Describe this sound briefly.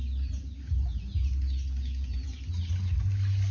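Shallow muddy water sloshing and splashing irregularly as a man wades and gropes through it with his hands, feeling in the mud for snails and crabs, over a constant low rumble.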